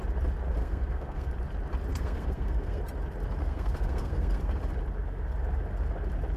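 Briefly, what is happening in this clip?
A vehicle being driven: a steady, heavy low rumble of engine and road noise.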